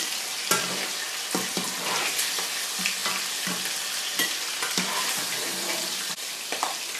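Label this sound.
frying food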